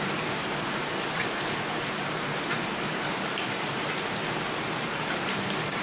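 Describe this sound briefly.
Steady rain falling, an even hiss with scattered sharp drop ticks.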